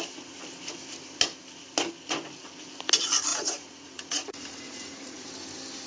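Metal spatula stirring and scraping fish roe, onion and masala around a frying pan, with scattered clinks and scrapes against the pan. About four and a half seconds in the stirring stops and a steady sizzle of the frying mixture carries on.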